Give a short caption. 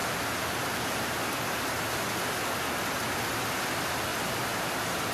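Heavy rain pouring down in a steady, loud hiss of a tropical downpour.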